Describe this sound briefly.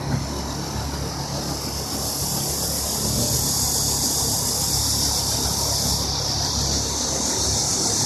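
Steady engine and road noise from cars, with a low hum throughout.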